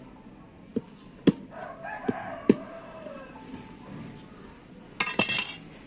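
A few sharp knocks as a knife blade is struck into a spiny durian husk to split it. A rooster crows, with a short, loud call about five and a half seconds in.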